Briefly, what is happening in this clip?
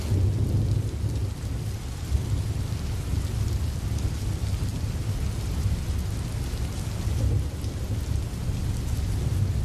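Steady rain with a low rumble of thunder.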